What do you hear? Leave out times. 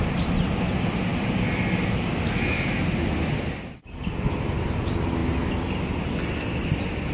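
Birds calling now and then over a steady background hum.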